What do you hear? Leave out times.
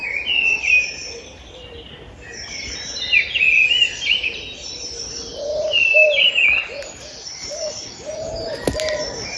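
Songbirds singing throughout in many short, high phrases.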